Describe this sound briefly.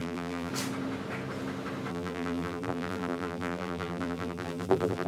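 Dog panting while a puppy plays with an orange rubber toy on a wooden floor.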